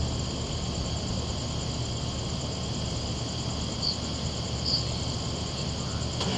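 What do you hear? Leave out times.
Crickets trilling steadily in a night chorus at several high pitches.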